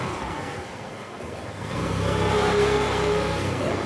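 A car driving along the street. Its engine builds from about two seconds in, is loudest near the three-second mark, then eases off over the street's background noise.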